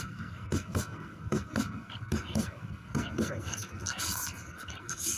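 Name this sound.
punching pad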